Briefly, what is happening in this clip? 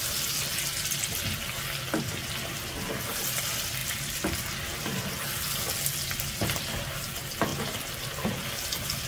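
Meatballs, peas, carrots and bell peppers sizzling in oil in a pot while being stirred with a wooden spoon, which knocks against the pot now and then with short clicks.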